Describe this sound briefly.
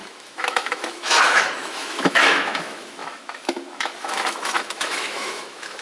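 Footsteps scuffing and crunching on a gritty concrete floor, irregular steps with small knocks and clicks.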